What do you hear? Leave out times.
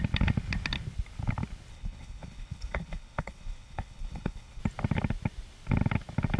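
Close handling noise: irregular clicks, taps and rustles as hands change a fishing lure on the line.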